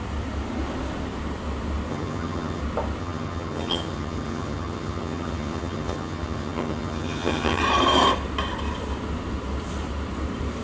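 Restaurant dining-room background: a steady low hum, a small clink of glass or crockery about three and a half seconds in, and a louder clatter lasting about a second near seven and a half seconds in.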